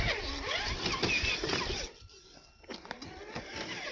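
Traxxas TRX-4 RC crawler's electric motor and gears whining, the pitch rising and falling with the throttle, with a few sharp clicks of the truck working over rough ground. About two seconds in, the sound drops away almost completely for nearly a second, then returns fainter.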